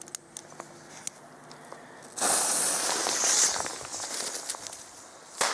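Weco Pyro Cracker firecracker: a few small clicks of a lighter, a stretch of hissing about two and a half seconds in, then one sharp bang about five and a half seconds in.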